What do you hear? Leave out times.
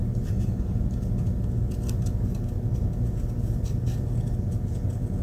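Ball-tip embossing stylus scratching and rubbing over HVAC metal duct tape in many short, faint strokes, the unoiled ball dragging on the foil surface, over a steady low hum.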